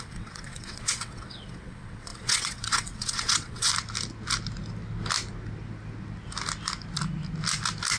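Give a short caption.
Quick flurries of clicking and clacking from the plastic layers of a 30th Anniversary Rubik's Cube being turned in a speedsolve; the cube is lightly lubed with silicone yet turns stiffly.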